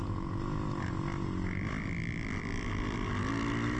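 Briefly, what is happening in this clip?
Dirt bike engine running under way, its pitch rising and falling again and again as the throttle is opened and eased off.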